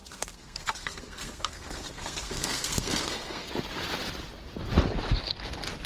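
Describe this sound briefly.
Footsteps crunching through dry leaves and brush, with crackling twigs and rustling, irregular throughout.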